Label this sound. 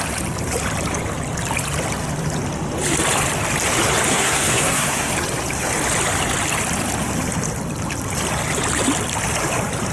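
water waves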